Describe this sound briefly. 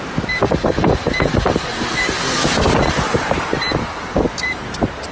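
Inside a moving car.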